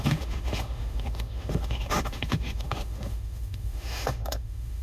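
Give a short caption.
A nearly empty can of expanding spray foam crackling and scraping as foam is pushed out through its straw nozzle, with the straw and can rubbing against paper-faced insulation.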